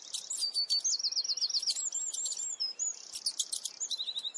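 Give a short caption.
Small songbirds singing: repeated phrases of high, rapid trills and chirps with quick ticking notes, pausing briefly now and then.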